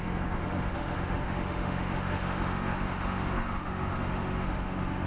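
Honda CG 125's single-cylinder four-stroke engine running steadily at an even cruising speed, under a constant rush of wind and road noise.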